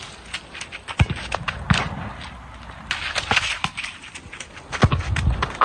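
Footsteps scuffing and splashing on a waterlogged football pitch during a run-up, with a few thuds, the loudest about four and a half seconds in as the ball is struck.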